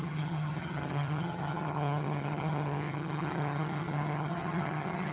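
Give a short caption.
A pack of compact-class race cars running laps on a dirt oval, many engines at once, their pitches rising and falling as they go around.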